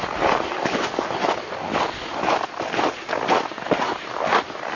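Footsteps on a snow-covered forest path, walking at an even pace of about two steps a second.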